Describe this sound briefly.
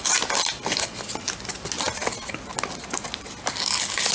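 Foil wrapper of a trading-card pack being torn open and crinkled by hand: irregular crackling and rustling.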